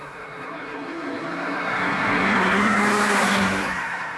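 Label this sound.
car engine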